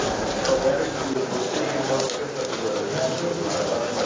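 Steady babble of many indistinct voices in a busy hall, with short crisp ticks of paper ballots being handled and sorted.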